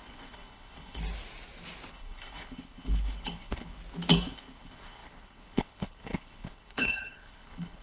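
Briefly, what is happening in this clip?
Small metal parts of a linear bearing carriage being handled during cleaning: quiet rubbing and handling noise.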